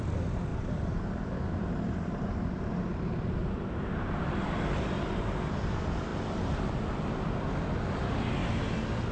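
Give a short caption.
Road traffic heard from a bicycle on a highway: cars and trucks running past, with steady engine and tyre noise over a loud low rumble.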